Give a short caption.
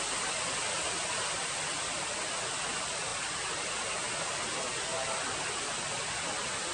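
Steady, even hiss of outdoor background noise, with no bird calls.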